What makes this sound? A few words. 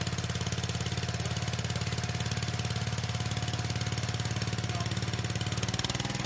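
engine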